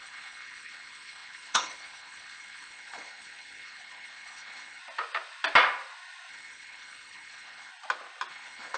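Ground turkey sizzling steadily in a stainless steel pot as it browns, with a utensil knocking and clinking against the pot: one sharp clink about one and a half seconds in, a cluster of knocks around five and a half seconds in (the loudest), and a few lighter clicks near the end.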